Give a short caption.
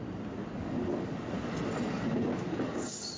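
NJ Transit Multilevel double-deck passenger coaches rolling slowly past alongside the platform, a steady rumble with wheels clicking over the rail joints and a few short high wheel squeals.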